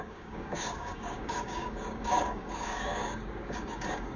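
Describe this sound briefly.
Felt-tip marker drawing on paper: faint, irregular short scratchy strokes as letter outlines are traced.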